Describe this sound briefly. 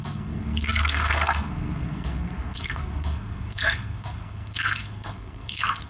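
Water jets of an Arduino-controlled fountain squirting into a metal bowl of water, switching on and off in a timed sequence. Several long splashing spurts come first.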